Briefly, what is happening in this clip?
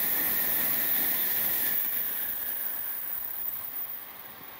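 Shinkansen trains passing through a station at high speed with a loud rushing roar of wheels and air, in two passes.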